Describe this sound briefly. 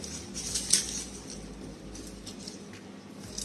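A garlic bulb being crushed and broken apart by hand on a wooden cutting board.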